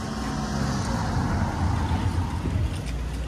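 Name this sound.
car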